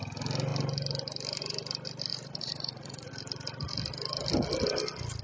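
A vehicle engine running steadily, with a few knocks about four to four and a half seconds in.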